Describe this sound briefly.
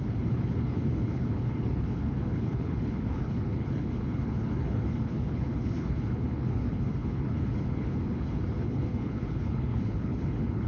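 Cabin noise of a jet airliner on low final approach, heard from a window seat over the wing: a steady low rush of engines and airflow with faint steady whining tones.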